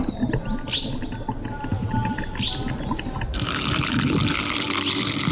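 Small birds chirping with quick rising calls. About three and a half seconds in, the steady hiss and splash of liquid being poured into a cup joins them.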